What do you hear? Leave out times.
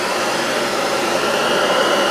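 Oreck upright vacuum cleaner switched on.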